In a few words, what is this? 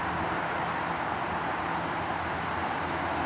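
rumble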